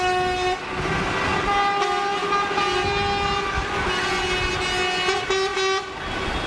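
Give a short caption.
Air horns of passing lorries and fire engines in a convoy, sounding long held blasts at several pitches one after another.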